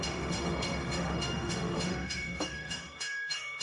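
Train running on rails: a dense rumble with a rapid, rhythmic wheel clatter that drops away a little over halfway through, leaving slower, sharp regular clacks, about two or three a second, over a thin steady tone.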